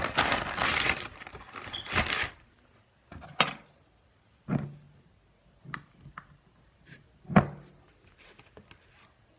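A bag crinkling and rustling for about two seconds, then four sharp knocks a second or so apart, as things are set down on a kitchen counter.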